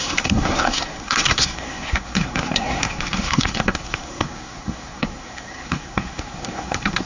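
Camera handling noise as the camera is moved and zoomed in: irregular clicks and light rattles, the densest cluster about a second in, over a faint steady whine.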